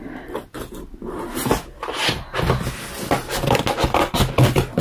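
Cardboard shipping box being handled and pulled open. After about two seconds of quiet, irregular crackles and snaps of card and paper come faster and louder toward the end.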